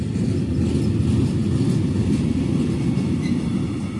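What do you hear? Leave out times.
Freight train of hopper wagons passing close at speed.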